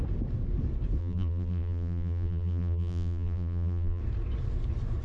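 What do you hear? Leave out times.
Wind buffeting the microphone and the steady low rumble of a bicycle riding along an asphalt road.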